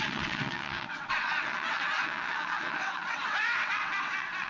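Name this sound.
crowd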